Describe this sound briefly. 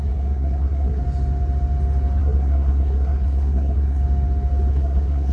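Passenger boat's engine running steadily underway on the river: a loud, low, unbroken drone with a steady whine above it.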